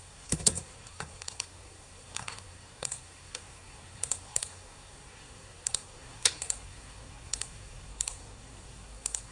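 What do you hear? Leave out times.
Irregular, scattered taps and clicks of a computer keyboard and mouse, over a low steady hum.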